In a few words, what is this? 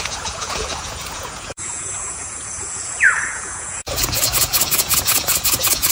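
insect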